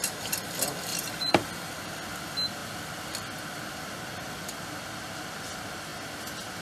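Popcorn in a glass-lidded pot being shaken on the hob as popping dies out: a steady hiss with a few scattered pops, the loudest about one and a half seconds in.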